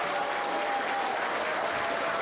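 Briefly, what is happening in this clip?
Large crowd applauding steadily without a break.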